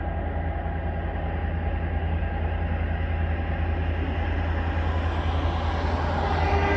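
TasRail diesel locomotives approaching on a coal train, a steady low engine drone with a few held tones that slowly grows louder. Near the end a car passes, adding a swell of road noise.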